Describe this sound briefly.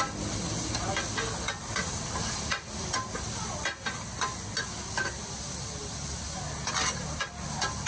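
Metal ladle and spatula scraping and clacking against a large shallow steel wok as pad thai noodles are stir-fried, with frequent sharp clinks over a steady sizzle.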